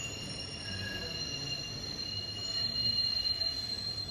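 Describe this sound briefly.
PATH train's steel wheels squealing against the rails in the tunnel: a steady high-pitched squeal of several held tones over a low rumble.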